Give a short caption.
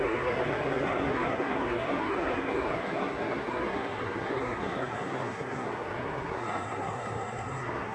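British Rail Class 58 diesel locomotive passing under power.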